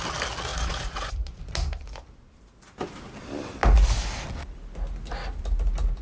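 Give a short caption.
Plastic packaging crinkling and tearing, with water poured from a plastic bottle into a plastic drink cup and a few sharp knocks of the cup and other things set down on a desk.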